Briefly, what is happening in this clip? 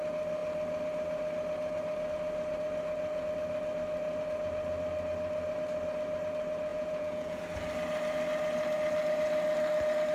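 Epson L3150 ink tank printer's motor running through a Power Cleaning cycle.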